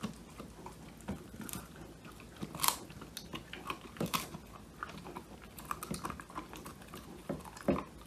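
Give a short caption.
An Old English Sheepdog puppy chewing and crunching a homemade whole-quail treat, with irregular sharp crunches as it bites down.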